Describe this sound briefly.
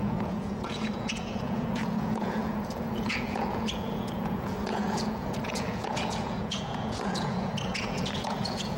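Tennis rally on a hard court.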